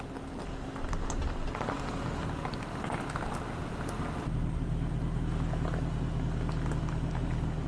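Land Rover Defender 90's supercharged 5.0-litre V8 running at low revs as it crawls over loose rock, with tyres crunching and stones clicking in the first half. From about halfway the engine note is a steadier, slightly louder low rumble.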